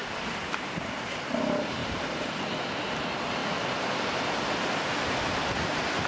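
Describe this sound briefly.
Ocean surf breaking and washing up a beach, a steady rush, with wind on the microphone.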